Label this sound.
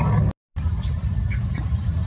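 ambience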